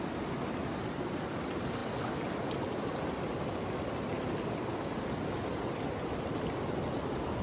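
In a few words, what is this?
river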